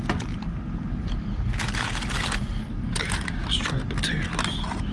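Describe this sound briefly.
Handling noises from food and utensils: scattered sharp clicks and a few brief crinkly rustles as grilled potatoes are opened and tasted.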